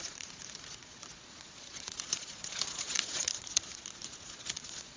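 Dry grass and dead leaves of a fallen squirrel nest rustling and crackling irregularly as fingers poke and part the nest material.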